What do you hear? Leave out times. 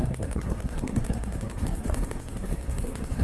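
Suzuki Satria single-cylinder two-stroke motorcycle with a hollowed-out (bobok) roadrace exhaust, riding along at fairly steady throttle: a loud, rapid, rattling string of exhaust pulses.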